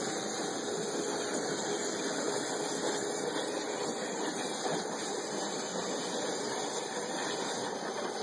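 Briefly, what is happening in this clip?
Waterjet cutting machine running: a steady, loud hiss from the high-pressure jet with a faint steady hum under it, unbroken throughout.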